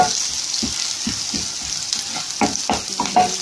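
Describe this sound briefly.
Diced red onion and garlic sizzling in hot oil in a nonstick frying pan, stirred with a wooden spatula.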